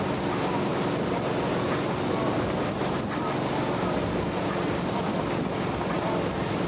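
Centurion Typhoon tow boat's engine running steadily at speed, with water rushing in the churning wake and wind on the microphone.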